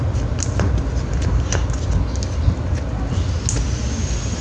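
White slime being kneaded and squeezed by hand in a small plastic tub, giving a scatter of small, irregular sticky clicks and pops, with one louder click about three-quarters of the way in.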